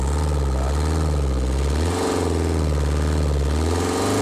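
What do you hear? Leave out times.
Diesel van engine running on pure brake fluid just after starting, its speed rising and falling unevenly.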